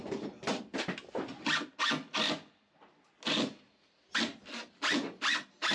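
Wood rubbing and scraping in short, irregular strokes, about two or three a second with a few pauses, as plywood boards are worked against each other.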